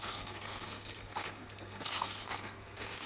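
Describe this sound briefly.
A plastic courier mailer bag crinkling and rustling in irregular surges as it is handled and cut open with scissors, over a steady low hum.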